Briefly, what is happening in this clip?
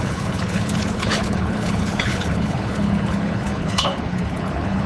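A steady low hum, like a motor or burner running, with a few sharp clinks of metal utensils.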